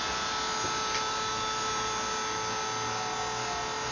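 Three stepper motors driven by a grblShield running grbl, turning together at a steady step rate on a G0 rapid move of the X, Y and Z axes, giving a steady whine made of several fixed tones.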